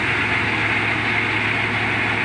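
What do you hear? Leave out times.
Combine harvester running steadily while cutting wheat: a steady low engine hum under an even rushing noise from the machine at work.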